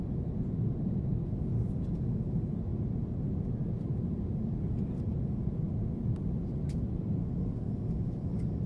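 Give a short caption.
Steady cabin noise of a jet airliner descending on approach, heard inside the cabin: the jet engines and rushing air make a deep, even rumble that does not change.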